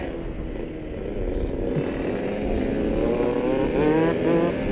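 Yamaha RX-King single-cylinder two-stroke motorcycle engine under way, quieter for the first couple of seconds, then revving up with its pitch climbing from about three seconds in. Wind rumbles on the microphone throughout.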